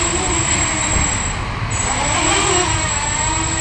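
Small quadcopter's electric motors and propellers buzzing as it hovers at very low throttle, the pitch rising and falling as the throttle is worked.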